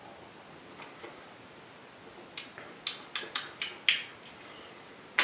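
Mouth clicks and lip smacks from tasting a mouthful of beer: a quick run of about seven short, sharp clicks midway, then one louder click near the end.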